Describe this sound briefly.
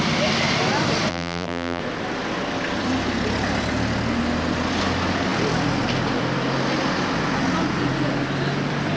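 Urban street traffic: motor vehicles running and passing close by in a steady, dense noise.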